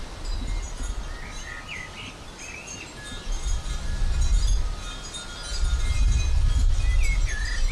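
Gusts of wind rumbling on the microphone, loudest in two stretches in the second half. Over it a bird repeats a short phrase of rising and falling notes about one and a half seconds in and again near the end, with other faint birdsong.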